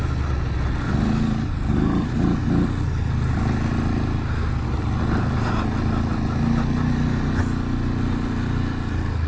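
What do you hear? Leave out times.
850 cc Polaris ATV's engine running under the rider, its pitch rising and falling as the throttle opens and eases on a rough dirt trail.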